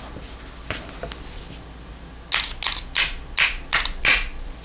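A quick run of about six sharp metallic clicks and taps as a small watchmaker's lathe chuck is handled and a screwdriver is set against it, the last tap ringing briefly.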